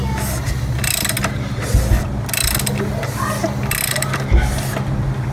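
Socket ratchet clicking in four short bursts about a second and a half apart, as it is swung back between strokes while loosening the plastic oil filter housing cap anti-clockwise with a cap-wrench socket.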